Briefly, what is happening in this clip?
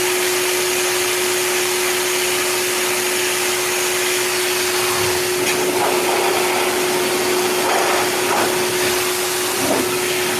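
K9 heavy-duty high-velocity pet dryer blowing air through its hose onto a dog's thick coat: a steady rushing of air with a constant hum, unchanged throughout.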